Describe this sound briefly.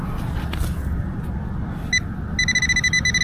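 Nokta Accupoint pinpointer beeping.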